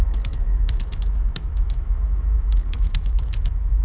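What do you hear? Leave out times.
Computer keyboard keys clicking in irregular bursts of typing, over a steady deep drone.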